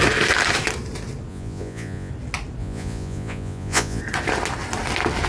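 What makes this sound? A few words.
plastic bag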